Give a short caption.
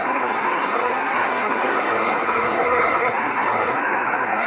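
1968 Chevrolet Camaro driving at a steady pace: a steady mix of engine and road noise heard from inside the cabin.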